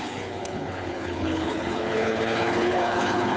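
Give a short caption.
Honda MotoGP race motorcycle engine at high revs, its pitch climbing steadily as the bike accelerates.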